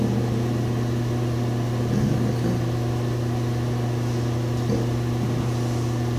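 Steady low machine hum, unchanging, with a few faint soft handling sounds on top.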